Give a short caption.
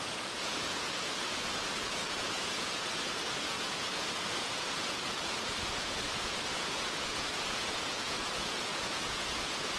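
Small mountain waterfall cascading over rock close to the microphone, a steady, unbroken rush of water.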